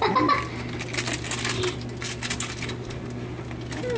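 Vizsla puppies moving about on a blanket and toys: light scrabbling and pattering of paws and claws, with a few short pitched cries in the first moment and a brief falling whine near the end.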